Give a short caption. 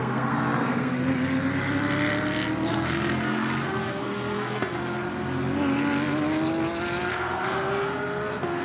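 A Cadillac DPi prototype race car accelerating up through the gears.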